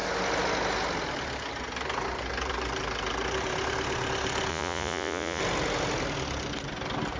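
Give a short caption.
Wind buffeting the phone's microphone in a snowstorm, with road traffic running alongside.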